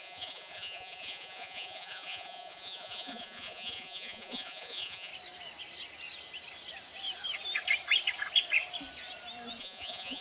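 Outdoor nature ambience: insects trilling steadily at two high pitches while many birds chirp. About seven and a half seconds in, a brief run of louder bird calls stands out.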